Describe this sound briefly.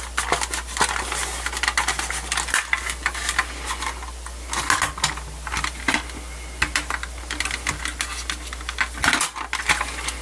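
Irregular clicks and taps of hands handling the hard plastic case of a Sony Discman portable CD player during reassembly.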